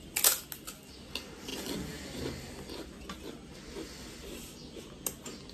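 Close-up eating sounds: chewing, with a few sharp clicks, the loudest about half a second in and another about four and a half seconds in.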